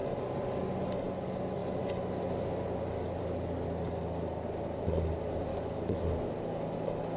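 Infiniti G35's exhaust, a custom 3-inch straight pipe with no catalytic converters and only a Magnaflow muffler, droning steadily inside the cabin at highway cruise, over tyre hiss from the wet road. A single sharp click comes about five and a half seconds in.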